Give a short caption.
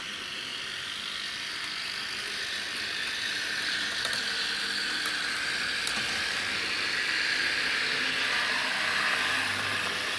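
H0-scale model trams running on the layout's track: the steady whir of small electric motors and gears with wheels rattling over the rails.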